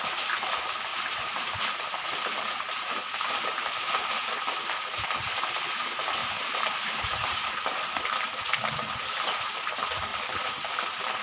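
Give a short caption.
Steady rain hiss with scattered taps and drips, a steady high note running through it, and the occasional crinkle of plastic seed packets being handled.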